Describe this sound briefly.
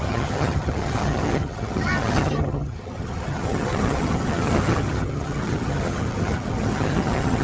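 Wind buffeting the microphone on an open-sided boat under way, with water rushing past the hull and a steady low rumble.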